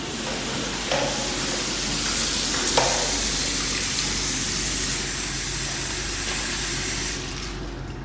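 Water running from bathroom faucets into porcelain sinks as hands are washed, with a couple of light knocks; the water stops about three-quarters of the way through.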